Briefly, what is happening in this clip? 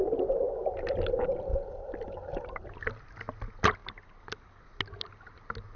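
River water sloshing and gurgling around a spearfisher moving through it, partly heard underwater.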